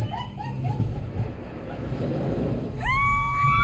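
Family roller coaster train rumbling on its track, with a loud high-pitched squeal that starts about three seconds in and is held steady.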